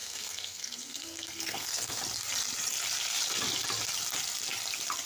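Garlic pieces frying in hot oil in a kadai with a tempering of cumin seeds, dried red chilli and a bay leaf: a steady sizzle with fine crackling, the pan being stirred with a spatula.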